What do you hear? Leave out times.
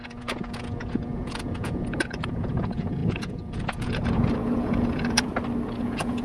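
Clicks and clinks of metal hose clamps and parts being handled as rubber PCV hoses are fitted to a bare Subaru EJ25 engine.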